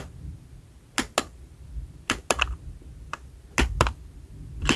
Sound effects > Objects / House appliances
CLOCKMech-Samsung Galaxy Smartphone, CU Plastic Alarm Clock, Button, Clicking Nicholas Judy TDC
A plastic alarm clock button clicking.
alarm, alarm-clock, button, click, clock, Phone-recording, plastic